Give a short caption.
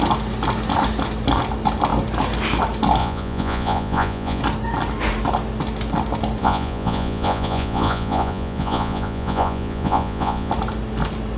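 Silex glass stovetop coffee percolator perking: water surging up the pump tube and spurting into the top, a rapid, uneven run of gurgling pops and knocks.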